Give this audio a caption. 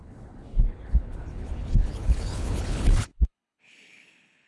Speech > Conversation / Crowd
Internal Chatter.
Group, Chatter, Whisper